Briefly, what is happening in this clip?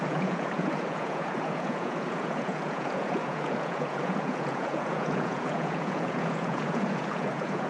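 Shallow stream rushing steadily over rocks in a riffle close to the microphone.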